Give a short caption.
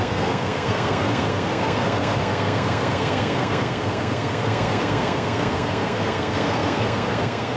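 In-cabin sound of a Rimac Nevera R electric hypercar at full throttle at very high speed: a loud, steady rush of wind and tyre noise with the faint whine of its electric motors.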